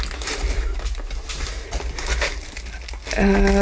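Cardboard box lid being pried and worked open by hand, with soft scraping and crinkling of the cardboard. Near the end comes a steady low hum lasting about a second.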